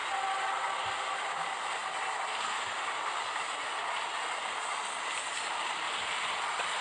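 Train running along its track: a steady, even rattling rush.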